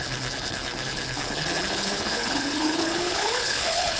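Lightning Rods Big Block mid-drive electric bike motor spinning up under throttle, driving the chainring and chain. Its whine rises steadily in pitch for about three seconds, then drops quickly near the end. The motor is running on a phase and hall wire combination that the owner isn't sure is correct, and he isn't sure it is supposed to sound like that.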